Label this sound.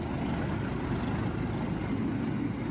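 train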